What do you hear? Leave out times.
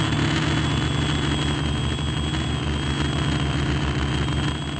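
RC model aircraft's motor and propellers running steadily, heard right at the on-board camera.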